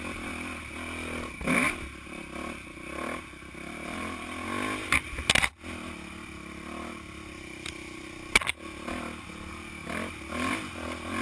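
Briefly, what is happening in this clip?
Dirt bike engine riding along, revving up and falling back again and again, with many sharp clatters and knocks on top. Brush and branches slap past the bike and the camera.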